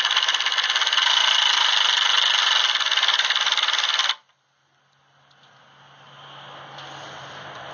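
Milwaukee M18 brushless impact driver hammering rapidly as it drives a screw through a pine board into a wooden post, stopping abruptly about four seconds in. A quieter rustle follows.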